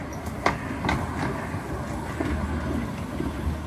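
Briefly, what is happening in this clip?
Small narrow-gauge saddle-tank steam locomotive running slowly past as a light engine.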